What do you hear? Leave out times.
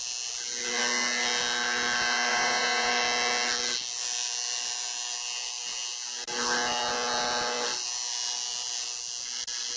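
Electric palm engraver, a 3200-strokes-a-minute mains-powered cutter, buzzing steadily as its point cuts into a brass plate.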